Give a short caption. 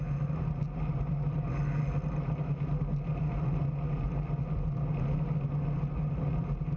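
Loud, steady rumble of wind and road noise on a camera moving along at riding speed, with no break or change.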